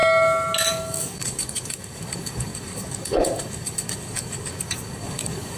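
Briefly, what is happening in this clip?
Metal cutlery clinking against ceramic bowls while raw eggs are beaten: scattered taps.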